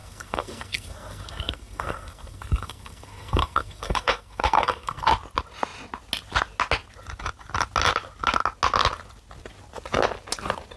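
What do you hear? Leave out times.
A person chewing black shale clay, with sharp crunching and crackling picked up close by a lapel microphone.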